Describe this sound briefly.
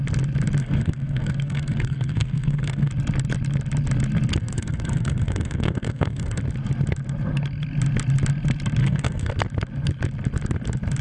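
Mountain bike riding fast down a dirt forest singletrack, heard from a camera mounted on the bike: a steady, loud rumble of tyres and wind on the microphone, with frequent short clatters as the bike hits bumps.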